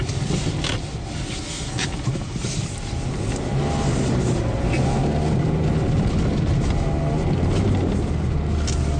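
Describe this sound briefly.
Mazda on Dębica Frigo HP2 winter tyres driving on a snow-covered road, heard from inside the cabin.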